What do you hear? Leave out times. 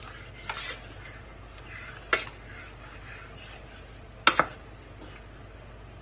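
Wooden spoon stirring melting butter in a stainless steel saucepan. The spoon scrapes around the pan and knocks sharply against its sides.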